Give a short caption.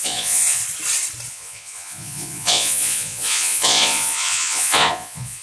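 Slotted metal spatula scraping and clacking against a metal wok as shallots and ginger stir-fry in sizzling oil.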